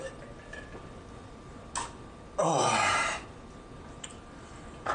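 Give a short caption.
A man gulping water from a bottle, with faint swallowing clicks.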